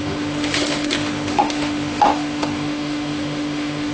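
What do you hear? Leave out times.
Whipped cream being squeezed from a piping bag into wine glasses: a few short, soft squishes and taps.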